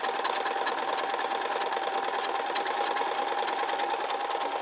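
Kenmore 12-stitch sewing machine running steadily as it stitches fabric: a steady motor whine under rapid, even clicking of the needle mechanism.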